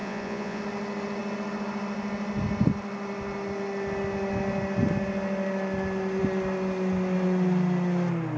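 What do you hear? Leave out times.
Steady motor whine at the Il-14T's left engine.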